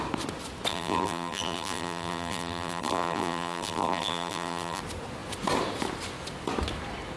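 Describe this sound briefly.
Tennis balls struck by a racket and bouncing on a hard court.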